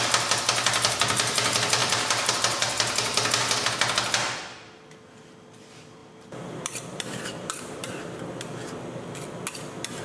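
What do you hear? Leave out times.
Two metal spatulas chopping ice cream and crushed potato chips on a steel cold plate, a fast, even run of metal-on-metal taps.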